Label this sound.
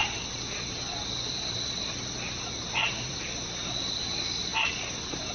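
frog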